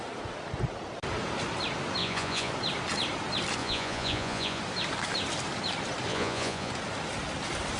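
A bird calling a quick series of short, downward-sliding whistled notes, about three a second for around four seconds, over a steady outdoor hiss with scattered light clicks.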